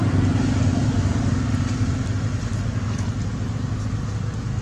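Steady low mechanical hum of a running motor, with a rumbling wash of noise under it.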